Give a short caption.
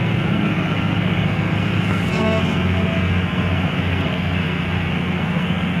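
Harbour tug's machinery running with a loud, steady low drone and hum.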